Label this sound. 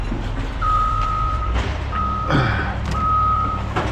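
reversing alarm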